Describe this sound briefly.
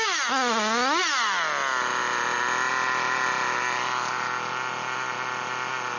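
Two-stroke chainsaw idling steadily, revved up in four short bursts as it cuts into small tree trunks.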